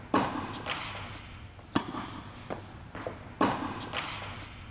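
Tennis balls struck by rackets and bouncing on an indoor hard court. A sharp pop comes roughly every second and a half, with lighter ticks of bounces and footsteps in between.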